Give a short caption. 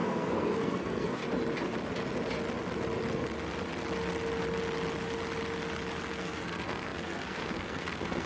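Yoro Railway 600 series electric train running past and on into the station platform, a loud steady rumble of wheels and running gear.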